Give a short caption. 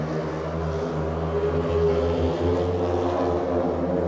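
Speedway motorcycles racing, their single-cylinder engines running hard together.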